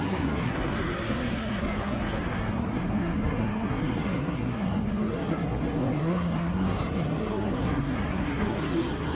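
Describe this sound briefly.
A large pack of off-road dirt bikes racing off from a mass start, many engines running hard together, the rider's own two-stroke KTM 250 EXC among them.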